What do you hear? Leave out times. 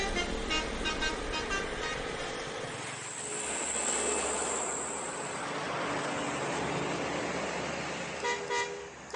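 Trucks passing on a highway, sounding their horns: a quick string of short toots.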